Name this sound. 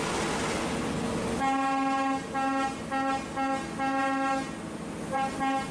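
truck horn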